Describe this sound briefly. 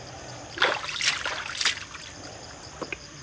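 Shallow stream running over rocks, with irregular splashes and sloshes of hands working in the water and rinsing a fish.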